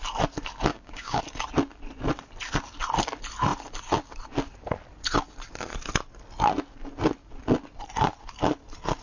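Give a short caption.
A person biting and chewing freezer frost.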